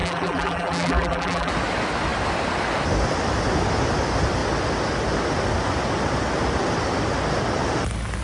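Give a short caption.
Steady rushing noise of floodwater and heavy rain.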